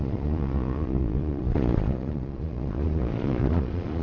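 Sport motorcycle engine running at riding speed, picked up by a helmet-mounted camera with heavy wind noise on the microphone.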